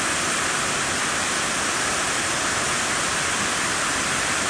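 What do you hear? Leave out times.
Steady, even rush of the water curtains falling down the walls of the World Trade Center North Tower reflecting pool into its basin.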